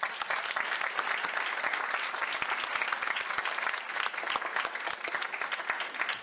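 Audience applauding: many hands clapping that break out all at once and keep up evenly, easing a little near the end.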